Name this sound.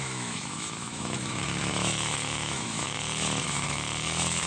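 brush cutter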